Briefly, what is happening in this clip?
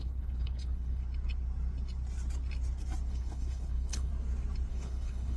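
Steady low hum of an idling car engine heard from inside the cabin, with a few faint clicks from chewing.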